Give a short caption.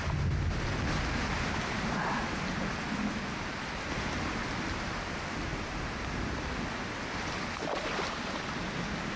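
Steady rain falling on a muddy wallow and on the microphone.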